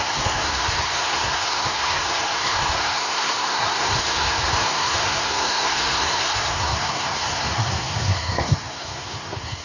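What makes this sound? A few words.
power tool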